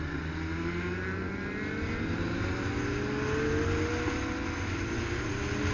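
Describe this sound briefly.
Motorcycle engines running on the road with wind rushing over the microphone.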